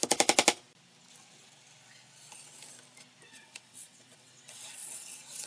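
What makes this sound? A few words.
tape measure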